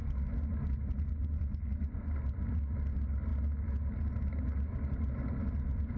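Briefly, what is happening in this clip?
Steady low wind rumble buffeting a bicycle-mounted camera's microphone while riding, mixed with tyre and road noise and faint scattered ticks.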